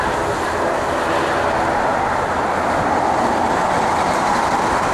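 Boeing 777-200's twin jet engines running at low power as the airliner taxis and turns onto the runway: a steady rushing noise that swells slightly about three seconds in.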